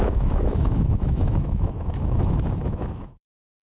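Strong wind buffeting the microphone: a loud, gusting rumble that cuts off abruptly about three seconds in.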